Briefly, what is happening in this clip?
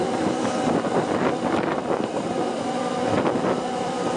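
Motorcycle engine running while riding in traffic, its pitch held steady for long stretches and shifting at a few points with throttle and gear changes, over rushing air noise. The playback is sped up, which raises the pitch.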